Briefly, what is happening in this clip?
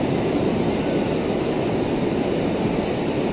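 Steady rushing noise of sea wind and surf at the shore, with no distinct tones or knocks.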